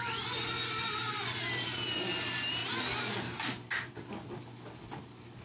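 mSR X micro RC helicopter's electric motor and rotor whining for about three seconds, rising in pitch as it spools up, holding, then falling as it comes down. Just after, two sharp knocks as the helicopter crashes.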